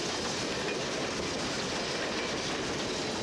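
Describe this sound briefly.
Freight train of open-top hopper cars rolling past at close range: steady noise of steel wheels running on the rails, with no horn.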